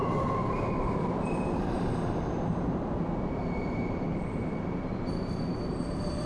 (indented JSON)
{
  "title": "tokyo - kiyosumishirakawa - train station",
  "date": "2010-07-26 10:09:00",
  "description": "at the train station - anouncements, signs, train driving in\ninternational city scapes - topographic field recordings",
  "latitude": "35.68",
  "longitude": "139.80",
  "altitude": "6",
  "timezone": "Asia/Tokyo"
}